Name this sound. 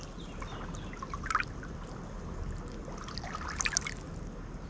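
lake waves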